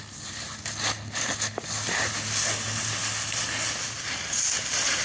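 Dry fallen leaves and dead grass rustling and crunching as a dog roots through them with its head down, in irregular crackles, loudest about four and a half seconds in.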